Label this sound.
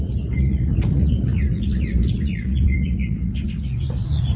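bird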